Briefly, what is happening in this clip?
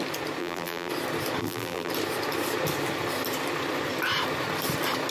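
Eating at the table: metal forks clicking and scraping against plastic food trays, with noodle chewing, a few sharp clicks standing out, the loudest one late on. A steady background hum runs underneath.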